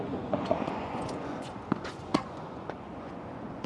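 Tennis balls being struck and bouncing on a hard court: a few separate sharp pops of ball on racket strings and on the court surface, the clearest a little past two seconds in.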